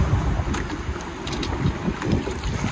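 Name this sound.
wind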